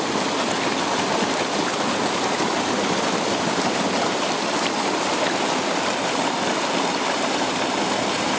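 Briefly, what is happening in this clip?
Spring water gushing in a thick sheet over a rounded boulder and splashing onto the rocks below: a steady, unbroken rushing.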